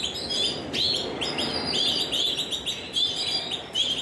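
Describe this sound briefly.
Many Timbrado Español canaries chirping and calling in their breeding cages: a dense, unbroken stream of quick high notes.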